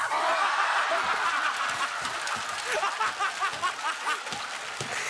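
Studio audience bursting into loud laughter and shrieks, with clapping, just after a sharp crack right at the start.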